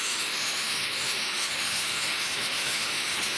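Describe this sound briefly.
Steady hissing sizzle of red-hot metal balls melting down into a block of ice, the meltwater touching the hot metal flashing to steam.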